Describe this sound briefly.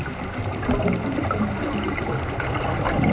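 Scuba regulator breathing heard underwater through the camera housing.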